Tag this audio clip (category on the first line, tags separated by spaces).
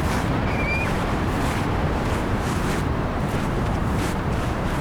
Soundscapes > Nature
beach climbing dunes kids waves